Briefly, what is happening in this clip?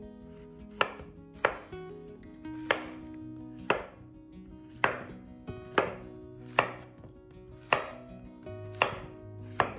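Chef's knife slicing courgettes into rounds on a wooden cutting board.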